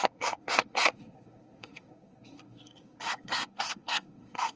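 Ink pad rubbed in quick strokes along the edge of a paper card, a run of short scratchy swipes about four a second, a pause of about two seconds, then another run.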